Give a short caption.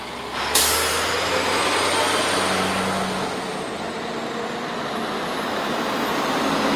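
Fire trucks driving slowly past one after another, their diesel engines running.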